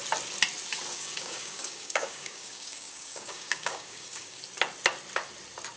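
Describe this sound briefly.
Pork rib chunks frying and sizzling in lard in a Dutch oven, with a metal utensil clicking and scraping against the pot.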